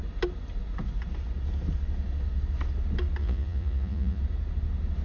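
Steady low rumble of a car heard from inside the cabin, with a few faint clicks.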